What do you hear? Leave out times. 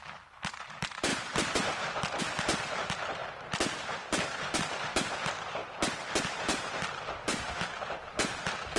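Lesli Mairo Gold consumer firework battery firing.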